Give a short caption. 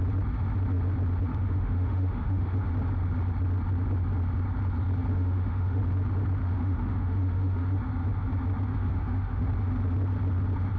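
Motorcycle cruising at a steady road speed, its engine holding a constant note under heavy wind rush on the microphone; no gear changes or revving.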